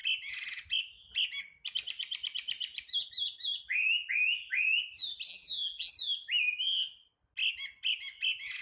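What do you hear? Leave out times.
Chinese hwamei singing loud, fast phrases of rich whistles and sliding notes. The phrases are broken by rapid rolling trills of quickly repeated notes and come in long bursts with brief pauses between them.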